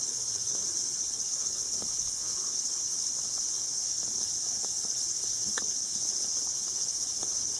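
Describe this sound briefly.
Steady, high-pitched chorus of insects, with a few faint ticks.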